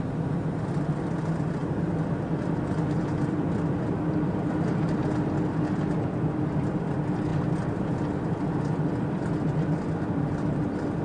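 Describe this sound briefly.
Truck engine running steadily under way, heard from inside the cab.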